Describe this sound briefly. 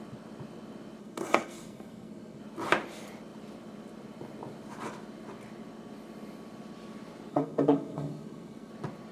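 Kitchen knife cutting golden potato into chunks and knocking against a plastic cutting board.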